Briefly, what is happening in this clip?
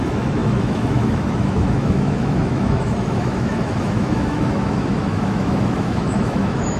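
Utsunomiya Light Line low-floor tram pulling in at the platform.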